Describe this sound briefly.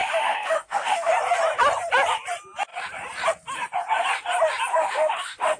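A pack of hunting dogs barking and yelping all at once, many voices overlapping without a break, worked up over a piglet they are being trained on.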